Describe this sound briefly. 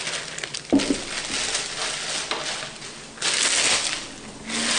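Thin clear plastic bags crinkling and rustling in bursts as they are pulled off a pair of cowboy boots. Three sharp knocks come as the boots are handled on a stone countertop.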